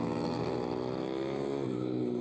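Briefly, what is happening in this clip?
Motorcycle engines running on a course, revving up and down so the pitch rises and falls again and again as the bikes accelerate and slow. At times two engines are heard at once.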